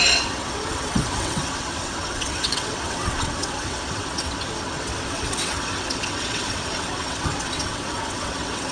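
Pakoras frying in hot oil in a stainless steel pan, a steady sizzle with small scattered pops. Near the start, one sharp metal clink, a fork striking the pan as the pakoras are turned.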